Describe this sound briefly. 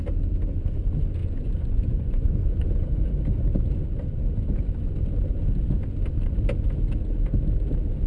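Steady low rumble of a 4x4's engine and tyres heard from inside the cab while it drives a rough dirt trail, with scattered sharp clicks and knocks over it.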